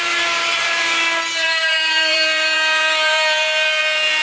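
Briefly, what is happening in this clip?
Handheld router running at a steady high whine as its bit trims the edge of a round maple tabletop on a circle-cutting jig, with the hiss of the bit cutting wood.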